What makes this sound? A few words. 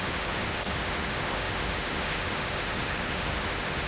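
hiss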